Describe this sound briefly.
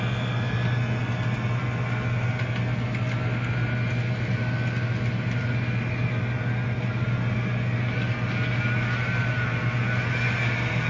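Bachmann Soo Line F-unit model diesel locomotive running on steel track.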